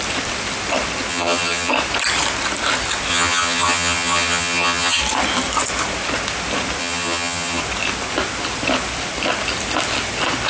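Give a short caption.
Close-up chewing and crunching of shredded green papaya salad and raw greens, with many small crisp crunches and wet mouth sounds.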